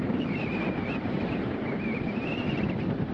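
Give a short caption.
North Sea surf breaking on a sand beach in a strong west-northwest wind, with wind buffeting the microphone. It runs as a steady, loud wash with no letup.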